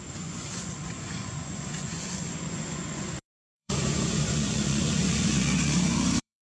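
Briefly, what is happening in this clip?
Motor vehicle engine running, a low hum with a thin steady high-pitched whine above it.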